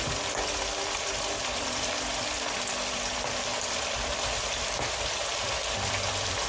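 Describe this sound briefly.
Chopped onions frying in hot oil in a pan: a steady sizzling hiss with a few scattered sharp pops of spattering oil, as the onions are cooked towards light golden.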